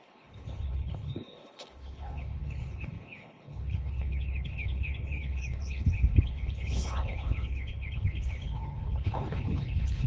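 Wind buffeting the microphone as a low rumble that cuts in and out at first and then holds steady. Behind it a bird sings a fast series of high chirps for several seconds.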